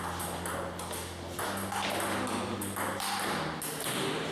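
Table tennis ball clicking off the paddles and bouncing on the table during a fast rally: a quick series of sharp ticks about every half second. A steady low hum runs underneath.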